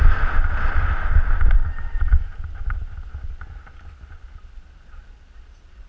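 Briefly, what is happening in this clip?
Wind buffeting the camera microphone and mountain bike tyres rolling and rattling over a rocky dirt trail at speed, with a steady high buzz over the rumble.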